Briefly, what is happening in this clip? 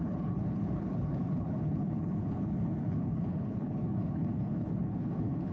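General Electric CF6-80E1 turbofan engines of an Airbus A330-200 at takeoff thrust, heard from inside the cabin: a loud, steady roar with a steady high whine on top, through the takeoff roll and initial climb.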